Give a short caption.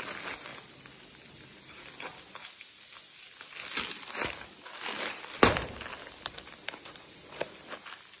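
Scissors cutting into a plastic courier mailer, the plastic crinkling and rustling as it is handled and snipped, with three sharp knocks spread through.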